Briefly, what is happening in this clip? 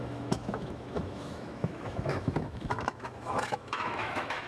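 Knocks, clicks and rustling as a person climbs up into a semi-truck cab and settles into the driver's seat.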